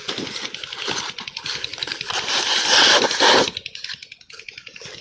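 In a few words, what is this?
plastic pipe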